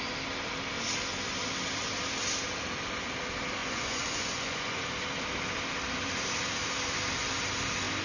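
High-pressure spray gun on an engine-driven HTP sprayer, its water jet giving a steady hiss over the steady hum of the sprayer. The hiss swells briefly a few times.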